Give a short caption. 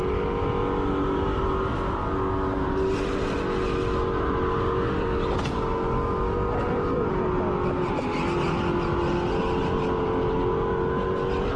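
Electric go-kart's motor whining, its pitch rising and falling with speed, while the tyres squeal in short bursts through the corners, again and again.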